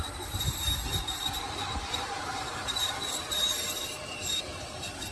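G-scale model trains running on outdoor garden track, with a steady high-pitched whine and light wheel squeal. Brief extra squeals come about two and a half to four seconds in.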